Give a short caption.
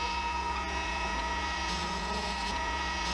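A JET JWL-1221VS variable-speed wood lathe running with a steady whine while a carbide turning tool cuts a thin aromatic cedar spindle, the scraping of the cut over it.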